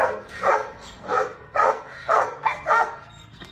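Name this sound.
dog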